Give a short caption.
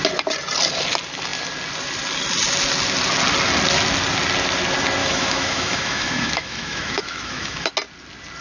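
A perforated steel ladle stirs and tosses cooked rice in a large metal pot: a steady scraping rustle of the grains, broken by about eight sharp clinks where the ladle strikes the pot's side.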